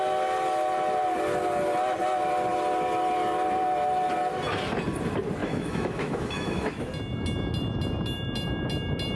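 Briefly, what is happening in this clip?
Chime steam whistle of Strasburg Rail Road No. 90, a 2-10-0 Decapod steam locomotive, blowing long, long, short, long: the grade-crossing signal. The last blast is the longest, and hissing steam from the locomotive comes before the first.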